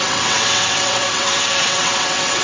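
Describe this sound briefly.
Cordless drill running steadily.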